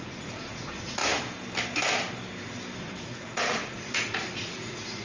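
Kitchen knife knocking against a cutting board in about five sharp, unevenly spaced strikes, cutting garlic cloves.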